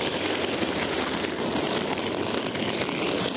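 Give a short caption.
Clockwork toy train locomotives running close up, one pushing and one pulling a wagon along plastic track: a loud, steady buzzing whirr of the wound-up clockwork motors and wheels.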